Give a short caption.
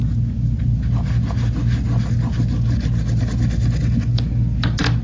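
Oil pastel scratching across paper in quick, short, repeated strokes, over a steady low hum. A few sharp clicks stand out.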